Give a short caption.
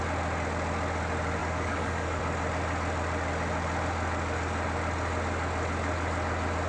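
John Deere 4850 tractor's six-cylinder turbocharged diesel idling steadily, still warming up after a cold start.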